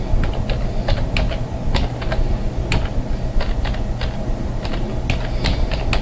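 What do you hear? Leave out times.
Typing on a computer keyboard.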